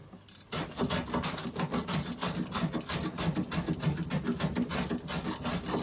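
Stanley No. 4 smoothing plane taking shavings off a maple bass-neck headstock to level its top, pushed in quick short strokes, several a second. The strokes start about half a second in.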